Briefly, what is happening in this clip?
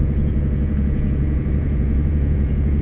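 Mercedes-Benz Citaro city bus engine idling while the bus stands still.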